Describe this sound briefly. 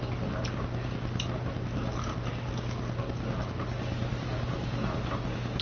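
Close-miked eating of a chicken wing: scattered short clicks and smacks of biting and chewing.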